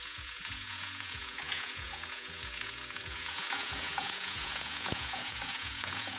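Tempering frying in hot ghee in a nonstick pan, with mustard seeds, urad and chana dal, cashews and freshly added ginger and green chillies sizzling steadily. A spatula stirs and scrapes through them, with a few sharp clicks, and the sizzle grows louder about midway.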